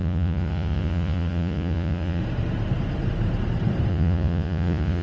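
Engine and road noise heard from inside the cab of a moving vehicle: a steady, even drone.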